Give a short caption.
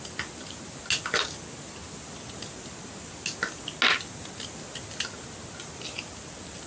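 Utility-knife blade cutting into a dry bar of soap, with the soap also crumbled between the fingers: faint, irregular crisp crunches and scraping clicks, a few louder snaps among them.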